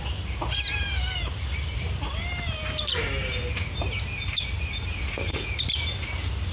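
Cat meowing faintly, twice: a short meow about half a second in, then a longer one a couple of seconds later that falls in pitch.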